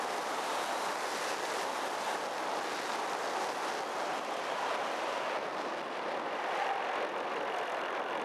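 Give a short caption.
Rushing wind and RC-plane motor and propeller noise picked up by a camera riding on the plane in flight.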